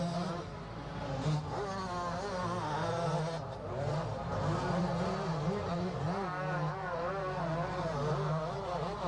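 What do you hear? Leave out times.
Several 125 cc two-stroke motocross bikes racing, their engines revving up and down as the riders work the throttle, with the pitch rising and falling.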